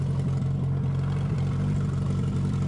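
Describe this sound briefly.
Old Opel truck engine running at a steady idle.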